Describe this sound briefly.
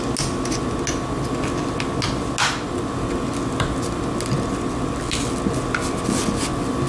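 Scattered small clicks and ticks as plastic opening picks and a pry tool work around the edge of an iPad's cracked glass digitizer, lifting it from its adhesive. A steady background hum runs underneath.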